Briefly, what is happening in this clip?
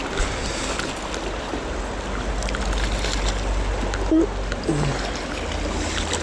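Steady rush of a shallow river running over stones.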